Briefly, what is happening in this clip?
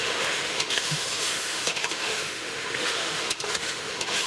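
Pieces of lamb with onion sizzling as they fry in a steel pot, stirred with a metal spoon that scrapes and clicks against the pot.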